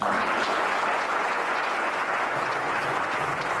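Audience applauding, breaking out suddenly just after the start and holding steady.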